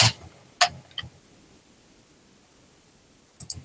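A few sharp computer mouse clicks: a loud one just after the start, a softer one just under a second in, and a couple of faint ones near the end, with near silence between.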